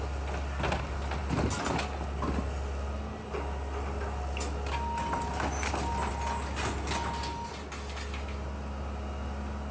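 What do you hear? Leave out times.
Diesel engine of a John Deere tracked excavator running steadily while it tears into a building.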